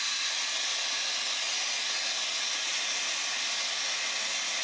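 Bosch GBL18V-120 18 V cordless blower running steadily: a loud, even rush of air from its fan.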